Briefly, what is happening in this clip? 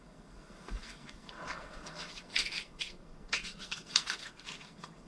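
Soft scratching and rustling from hands working to light a fire log.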